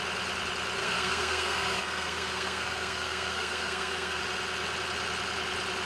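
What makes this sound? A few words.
fire truck engine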